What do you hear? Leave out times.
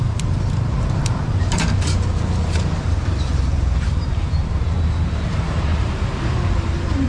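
Street traffic with engines running, a steady low rumble throughout.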